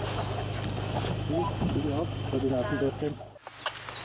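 Indistinct voices talking over a steady low hum, cutting off suddenly near the end.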